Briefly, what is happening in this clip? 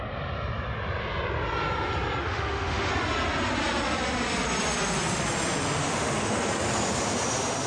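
Boeing 737-700 jet on final approach, its CFM56-7B turbofan engines growing steadily louder as it comes in low overhead.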